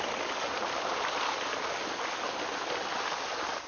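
Running water gushing from a pipe and splashing over whole dressed chickens and into a large metal basin as they are rinsed by hand; the splashing is a steady rush that drops off sharply near the end.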